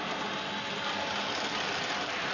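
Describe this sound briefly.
N-scale model locomotives running on the track: a steady whirring of the small motors and gears with faint ticking of wheels on the rails.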